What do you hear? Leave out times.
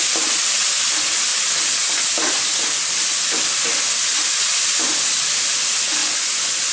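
Shrimp and sliced pork sizzling in hot oil in a wok as they are stir-fried with a wooden spatula: a steady frying hiss with occasional faint strokes of the spatula.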